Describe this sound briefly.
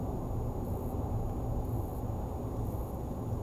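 A car driving along a paved road, heard from inside the cabin: a steady low rumble of engine and road noise.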